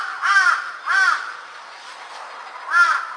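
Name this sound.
bird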